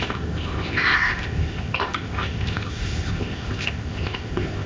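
Close-miked chewing of a mouthful of soft loaded baked potato: wet mouth sounds with a few sharp clicks.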